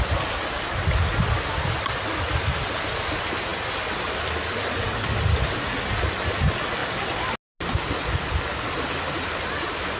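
Steady rush of a flowing river, with wind buffeting the microphone now and then and one sharp click about one and a half seconds in.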